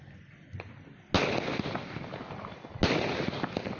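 Aerial fireworks bursting: two loud bangs, one about a second and a third in and another about three seconds in, each followed by a fading trail of smaller crackling pops.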